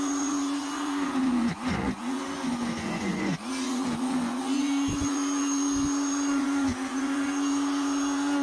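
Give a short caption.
Electric straight grinder running with a steady whine as its bit carves olive wood. Its pitch dips briefly again and again as the bit bites into the wood and loads the motor, at speed setting 3, where it catches less and bounces less.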